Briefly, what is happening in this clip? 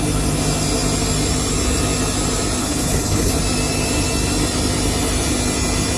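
Samsung front-loading washing machine running with its drum turning.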